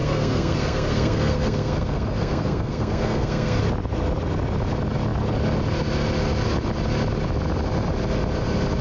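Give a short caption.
Mini jet boat's jet-ski engine running under way, with water rushing and spraying past the hull.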